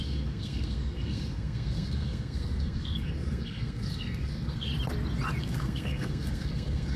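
Small birds chirping on and off over a steady low outdoor rumble, with a single sharp click about four and a half seconds in.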